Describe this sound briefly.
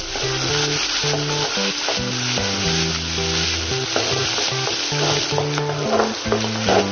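Chopped onion and green chillies sizzling steadily in hot oil with mustard seeds and cumin, stirred in the pan with a spatula that clicks against the metal now and then.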